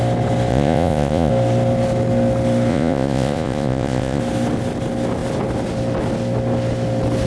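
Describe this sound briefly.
Outboard motor on a small aluminium boat running steadily at cruising speed, with water rushing and spraying past the hull and wind buffeting the microphone.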